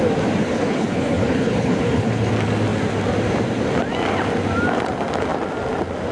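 Tour speedboat running at speed on a river: a steady engine hum under rushing water and wind buffeting the microphone. Passengers' voices call out over it, more in the second half.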